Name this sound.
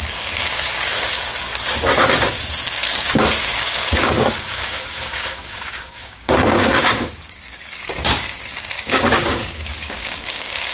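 frying pan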